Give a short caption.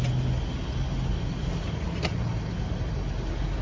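Road traffic heard from inside a car stopped at a red light: a steady low engine hum and rumble as pickup trucks and cars drive across the intersection.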